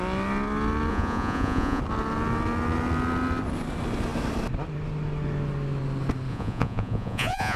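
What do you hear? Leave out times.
A 2017 Yamaha FZ-09's 847 cc inline-three engine running under way at road speed, with wind rushing over the camera.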